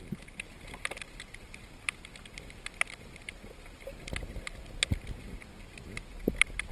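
Underwater sound picked up through an action camera's waterproof housing: scattered sharp clicks and crackles over a low water rumble, with heavier rumbling and a few thumps in the last couple of seconds.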